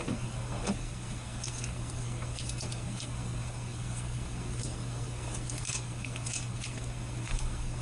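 Small plastic Lego bricks clicking faintly as they are handled and pressed together: scattered light clicks throughout over a faint steady hum, with a brief low bump near the end.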